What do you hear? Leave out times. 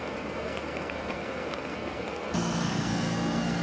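Steady rushing noise of floodwater and rain, changing at several cuts.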